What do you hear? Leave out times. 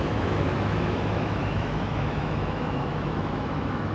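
City road traffic.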